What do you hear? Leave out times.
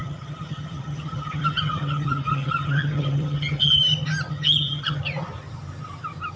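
Young lutino cockatiel singing a string of short chirps and whistled notes.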